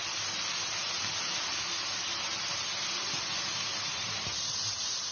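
Masala-stuffed mushrooms on toothpicks sizzling in oil on a hot nonstick tawa, a steady hiss.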